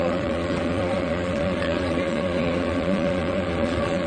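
The electric blower fan that keeps an inflatable bounce house inflated, running steadily: a constant drone with a steady hum.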